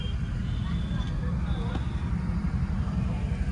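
Steady low rumble inside a car cabin in slow, stop-and-go traffic, with a few short, faint high tones in the background.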